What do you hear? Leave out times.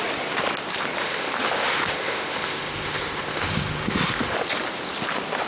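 Footsteps crunching along a forest trail of leaf litter.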